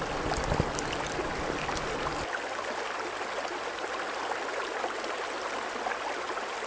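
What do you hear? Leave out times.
Steady rushing-water ambience, a constant wash of water noise.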